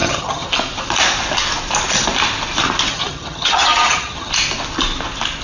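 Close-up eating sounds: wet smacks, sucks and sharp clicks as meat is sucked from a large crab claw, with a longer noisy rush a little past halfway.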